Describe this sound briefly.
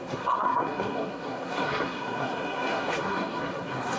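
Bowling alley din: balls rolling down the wooden lanes in a steady rumble, with scattered knocks and clatter of pins being struck.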